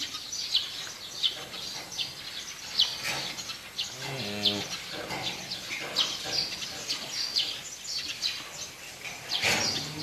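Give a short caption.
Hanwoo cattle mooing several times.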